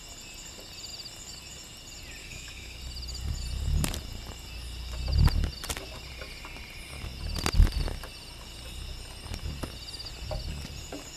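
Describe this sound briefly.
A chorus of night-calling insects.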